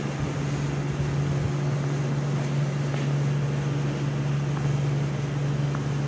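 Steady low mechanical hum held at one pitch throughout.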